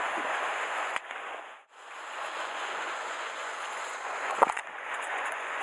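Surf washing on the rocks and sea wind on the microphone, a steady hiss that drops out briefly about two seconds in. A single sharp knock comes about three-quarters of the way through.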